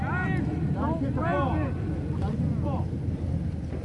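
Distant voices shouting short calls across a lacrosse field, four or five brief calls, over a steady low rumble.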